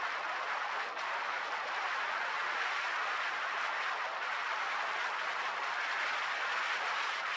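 Severe wind noise from air rushing over a Nikon KeyMission 360's microphone at road speed: a steady, dense rushing hiss that covers everything else.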